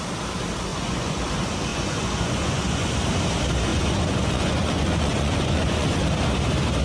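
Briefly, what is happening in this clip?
Seoul Metro Line 1 rheostatic-control electric train running over a bridge.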